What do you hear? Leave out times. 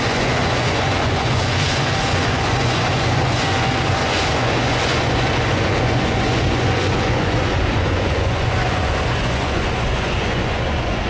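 Jet airliner engines running as a loud, steady noise.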